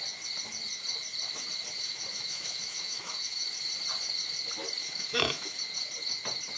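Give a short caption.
Steady high-pitched trilling chorus of night insects, crickets by its sound, with scattered soft scuffles and a few sharp clicks from puppies playing with a kitten on concrete.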